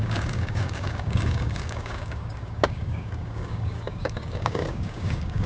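Dressage horse moving over sand arena footing: soft, muffled hoofbeats with a few sharp clicks, the loudest about two and a half seconds in, over steady low background noise.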